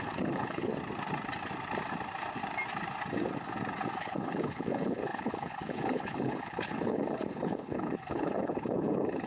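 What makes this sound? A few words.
tractor engine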